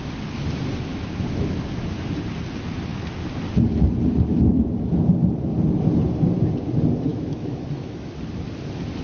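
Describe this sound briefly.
Thunder rumbling continuously over steady rain.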